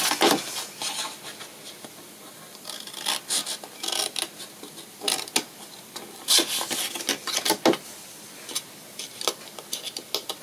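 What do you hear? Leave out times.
Scissors snipping short cuts into cardstock, with the card rustling and sliding as it is handled. The snips and clicks come irregularly.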